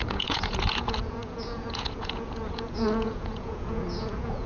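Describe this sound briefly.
Honey bees buzzing steadily around a swarm trap that a swarm has already moved into, with many short sharp clicks and knocks scattered through it.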